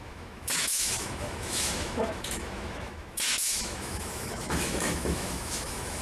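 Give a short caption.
Pneumatic brad nailer firing brads into wooden trim molding.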